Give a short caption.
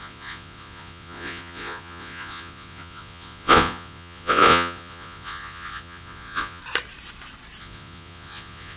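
Hands handling, gluing and pressing a small cardstock box: faint paper rustling and the rub of a glue stick on card.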